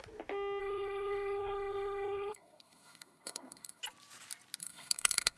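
Steady telephone tone on the line for about two seconds after the voicemail service hangs up, followed by a fainter lower tone. Then a few scattered clicks and a quick cluster of knocks near the end.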